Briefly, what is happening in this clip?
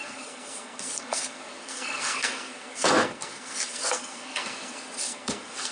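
Workbench handling noises as the Apple Disk II drive's case is moved about: a few light clicks, one sharp knock.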